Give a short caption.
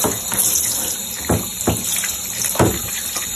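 Handheld shower head spraying water onto a cat in a bathtub: a steady hiss of running water, with occasional short knocks scattered throughout.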